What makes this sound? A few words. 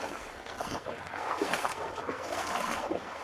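surf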